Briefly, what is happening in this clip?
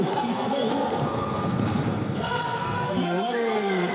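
Basketball game on a hardwood gym floor: a ball being dribbled and bounced, sneakers squeaking, and players calling out to one another, all echoing in a large hall.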